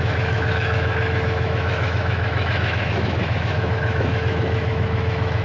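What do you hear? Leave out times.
Aurizon 2800-class diesel locomotives hauling a freight train past: engines running with a steady low throb and a thin constant whine.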